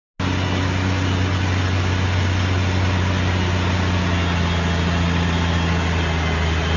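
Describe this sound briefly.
Heavy diesel semi-truck engine running steadily under load as it hauls a bulldozer on a lowboy trailer.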